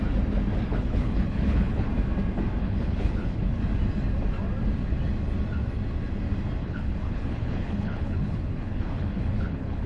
neoscenes: Skull Valley train crossing